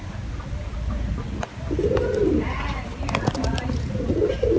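Pigeon cooing: three low, rising-and-falling calls about two and a half seconds apart, with a few faint clicks around three and a half seconds in.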